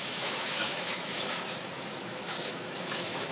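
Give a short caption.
Mobile bagging machine running while a bulk bag fills beneath its spout: a steady loud rattling rush, with irregular sharper clatters throughout.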